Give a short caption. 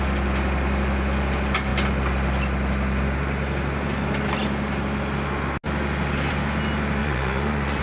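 Mitsubishi 120 hydraulic excavator's diesel engine running steadily at working revs, its note dipping and rising slightly as it takes load, with scattered faint knocks.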